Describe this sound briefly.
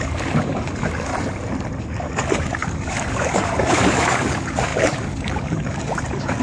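Hooked giant catfish thrashing and splashing at the water's surface beside a landing net, with water sloshing. The splashes come in irregular bursts.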